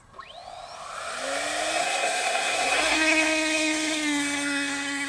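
Twin electric ducted-fan motors of an RC Boeing 737 model spooling up with a brief rising whine, then running as a steady rushing whine that swells as the model is launched and slowly fades as it flies away.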